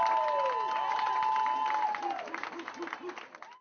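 Club audience clapping and cheering with whoops over a long held high note, thinning out in the second half. The sound cuts off suddenly near the end.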